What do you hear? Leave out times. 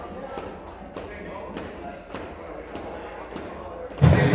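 Hall ambience in a large debating chamber: low indistinct chatter with scattered knocks and thuds.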